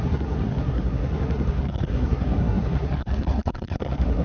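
A 1953 crane's engine running steadily while the crane hoists a load on its hook.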